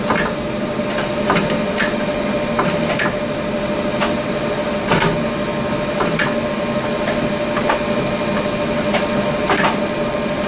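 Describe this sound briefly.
Mammography unit running with a steady electrical hum.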